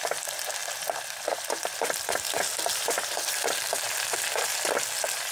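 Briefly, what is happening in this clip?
Sliced onions frying in hot mustard oil in an aluminium pot on a portable gas-canister stove, sizzling with many quick crackling pops while a metal spoon stirs them.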